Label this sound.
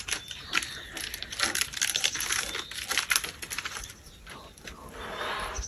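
bear climbing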